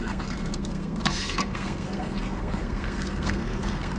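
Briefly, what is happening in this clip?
Metal ladle stirring and lifting thick sauce in a stainless steel stockpot: liquid sloshing and dribbling, with scattered clicks and scrapes of metal on metal. A steady low hum runs underneath.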